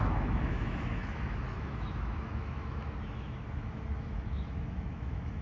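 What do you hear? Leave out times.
Car road noise.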